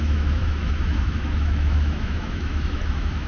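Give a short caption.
Wind buffeting the microphone outdoors: a low, uneven rumble with a fainter steady hiss above it.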